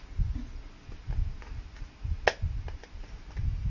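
Hands working plastic toy packaging: a sharp click right at the start and another about two and a half seconds in, with low bumping and rubbing in between.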